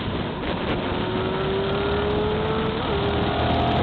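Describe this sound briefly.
Motorcycle engine under way, its pitch rising repeatedly as it accelerates and dropping back at each gear change.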